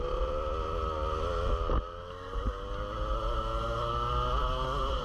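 Two-stroke racing kart engine heard from on board at speed, a steady buzzing note that rises and falls with the revs. The engine note dips briefly about two seconds in as the throttle comes off, then picks up again.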